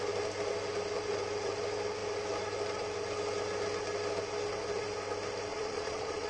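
DIY 3D-printed espresso grinder with Mazzer 64 mm flat burrs grinding coffee beans: its motor and burrs run steadily, with one constant hum under the grinding noise.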